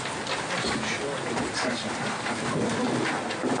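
Low, murmured voices and small shuffling sounds in a quiet meeting room as people change places, with a man saying 'Thanks' just before the end.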